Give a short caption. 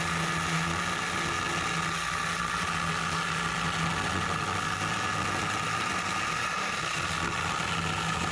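Cordless 21-volt mini chainsaw with a 6-inch bar running steadily while it cuts through a wooden 2x4, its chain not yet oiled.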